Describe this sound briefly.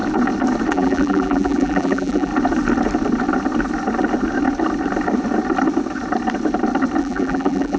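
Mountain bike riding over a muddy, rutted dirt forest track: a steady rumble of tyres on the rough ground, with constant small rattles and clicks from the bike over the bumps.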